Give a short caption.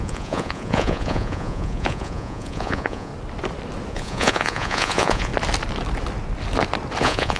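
Irregular crunching footsteps on dry, gritty ground.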